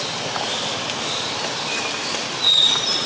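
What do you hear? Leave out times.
Outdoor background with short, thin, high-pitched chirps.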